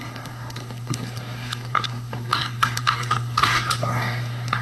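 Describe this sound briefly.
Plastic wiring-harness connectors clicking and rattling as they are plugged into a power window switch pack.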